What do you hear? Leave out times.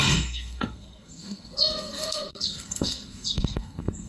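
Heavy cleaver striking a wooden chopping board.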